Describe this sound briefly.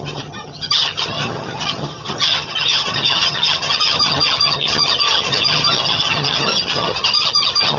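A flock of zebra finches calling constantly, a dense chatter of short, nasal beeps, with wings fluttering now and then.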